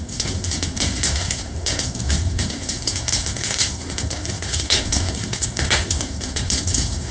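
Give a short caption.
Smouldering garden fire of dry leaves and debris crackling.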